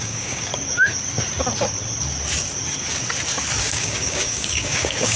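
Chicken giving one short, high, rising chirp about a second in, with a few faint soft clucks, over a steady high insect drone; otherwise near silence.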